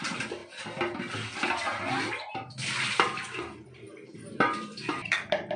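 Water splashing and sloshing inside a large aluminium cooking pot as it is rinsed by hand in a sink, with knocks of the metal pot, then the pot is tipped and emptied.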